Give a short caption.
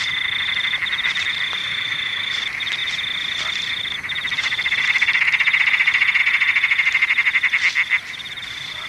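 Rainforest frogs calling in a steady night chorus.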